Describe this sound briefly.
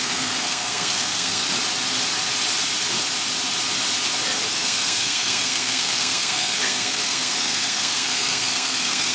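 Marinated steak sizzling over the flames of a gas grill and on a flat-top griddle: a steady frying hiss.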